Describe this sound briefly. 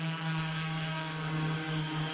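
Align M480L multicopter's electric motors and propellers droning in flight, a steady hum with higher tones whose pitch wavers up and down.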